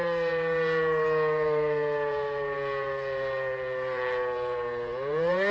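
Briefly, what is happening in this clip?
Overhauled E57 electromechanical siren sounding a test alarm: it winds down in pitch.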